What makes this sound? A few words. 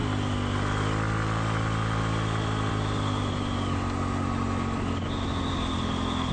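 scooter engine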